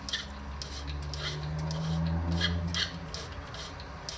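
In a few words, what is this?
worm gear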